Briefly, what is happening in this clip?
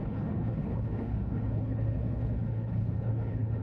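Doosan GL11K 11.1-litre inline-six CNG engine of a Zhongtong LCK6180GC articulated bus idling steadily: an even, low hum that holds one pitch throughout.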